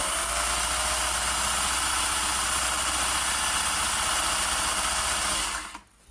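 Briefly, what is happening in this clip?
Vintage Singer 401A sewing machine stitching a decorative pattern.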